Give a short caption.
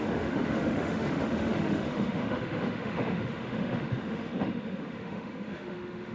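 A steam-hauled passenger train comes up and passes close by, its wheels clattering in a steady rhythm over the rail joints.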